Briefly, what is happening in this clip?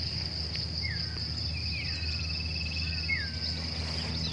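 Evening insect chorus: a steady high-pitched shrilling of crickets.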